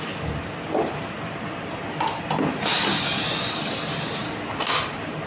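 Handling noise from an opened ARC-200 inverter welding machine being turned around on a wooden table and a cordless drill being set against a screw on its fan panel: four separate knocks and clicks, the sharpest near the end, with a soft hiss in the middle.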